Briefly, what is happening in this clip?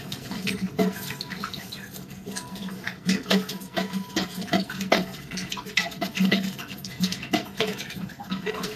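Plastic clicks and knocks as flush-valve and float parts are handled and fitted inside a ceramic toilet cistern, scattered irregularly with a few louder knocks.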